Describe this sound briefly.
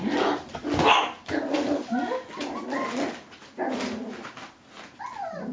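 A litter of young puppies barking and growling, with many short high calls, some sliding up or down in pitch.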